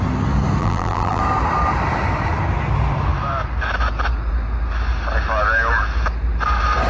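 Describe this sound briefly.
Double-stack intermodal freight train's well cars rolling past, wheels running on the rails with a steady low rumble and a wavering squeal coming and going.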